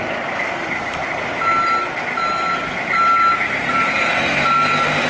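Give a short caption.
Yale diesel forklift engine running.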